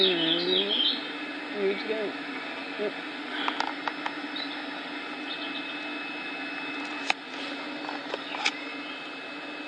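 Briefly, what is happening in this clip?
South West Trains Class 450 Desiro electric multiple unit pulling out of the station: a steady electrical hum.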